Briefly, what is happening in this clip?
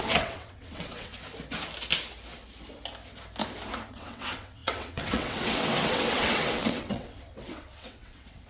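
Crinkling and rustling of a clear plastic bag and packing foam being handled, in long stretches broken by many short clicks and knocks.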